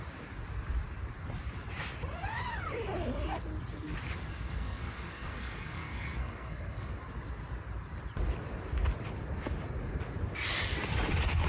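Insects trilling steadily in one high, even tone. A faint call glides up and down about one and a half seconds in. Near the end there is a burst of rustling and movement noise.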